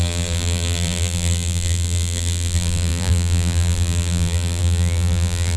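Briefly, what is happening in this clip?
Outdoor garden ambience.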